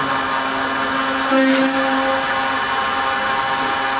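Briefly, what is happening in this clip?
A 4-axis CNC aluminum-profile machining centre's 9 kW spindle runs with a steady whine as it drills and mills slots in a 5 mm aluminum extrusion. It gets louder while the cutter is in the metal.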